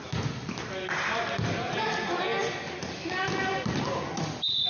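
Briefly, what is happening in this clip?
Basketball game in a large echoing gym.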